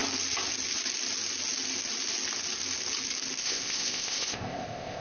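Fried pasta sizzling steadily in a hot kadai just off the gas flame, with a few light scrapes of a wooden spatula in the first second. The sizzle cuts off suddenly about four and a half seconds in, leaving a quieter steady hum.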